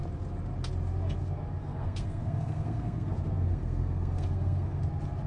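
Scania Citywide LE (CK250UB) city bus's diesel engine running on the move, heard on board: a steady low drone with a faint whine that wavers slightly in pitch. A few sharp rattles or clicks come about a half, two and four seconds in.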